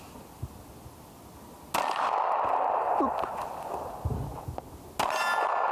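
Two 9mm pistol shots from a Sig Sauer M11A1, about three seconds apart. Each is followed by a steel target ringing from the hit.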